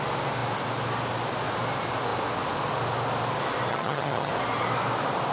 wind in leaves, birds and distant traffic from south-western highway
Argyle WA, Australia, 21 November 2009